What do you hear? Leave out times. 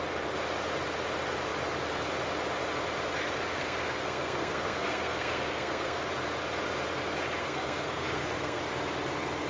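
Richpeace 20-head flat embroidery machine running at 1200 RPM: a steady, even mechanical noise of many needle heads stitching at once.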